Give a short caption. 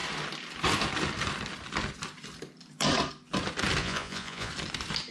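Potato chips being placed into a non-stick air fryer basket beside a steak.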